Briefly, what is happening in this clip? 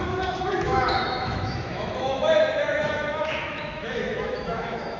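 Indistinct voices of players and spectators echoing in a large gymnasium, with a basketball bouncing on the hardwood court as it is dribbled.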